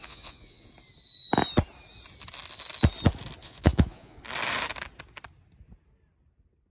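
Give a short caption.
Consumer aerial fireworks firing: a run of sharp bangs and hissing launches.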